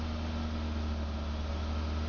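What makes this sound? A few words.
car engine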